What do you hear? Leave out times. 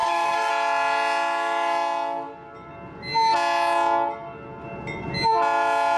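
Diesel locomotive's multi-chime air horn blowing for a grade crossing: the tail of one blast.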